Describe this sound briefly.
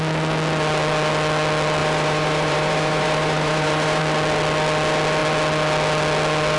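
Electric motor and propeller of a HobbyKing SkyEye FPV plane in flight, picked up by its onboard camera: a loud, steady droning whine.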